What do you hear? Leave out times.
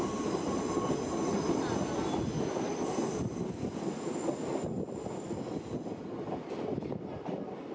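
Open-air trolley cars of a sightseeing train running on the rails: a steady rumble of wheels on track.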